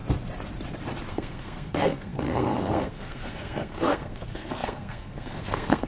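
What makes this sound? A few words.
zipper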